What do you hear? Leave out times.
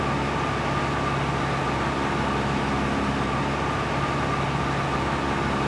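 Aircraft engine running steadily: an even, unchanging hum with several held tones.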